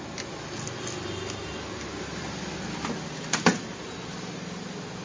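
Handling noise from the home theatre unit's metal chassis: a few light clicks and one sharp knock about three and a half seconds in, over a steady low hum.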